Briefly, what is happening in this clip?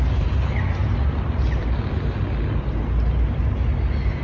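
Outdoor field recording: a steady low rumble with street noise, slowly fading.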